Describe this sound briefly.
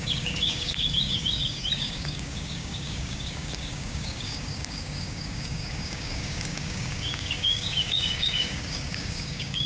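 Outdoor ambience: small birds chirping in short repeated trills, over a steady high-pitched whine and a low rumble.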